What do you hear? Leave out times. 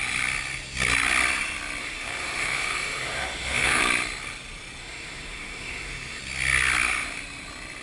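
Radio-controlled helicopter in flight, its rotor and motor making a steady high whine.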